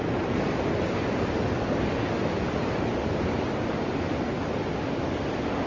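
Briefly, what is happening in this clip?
Ocean surf: waves breaking and washing over one another in a steady rush, swelling a little and easing.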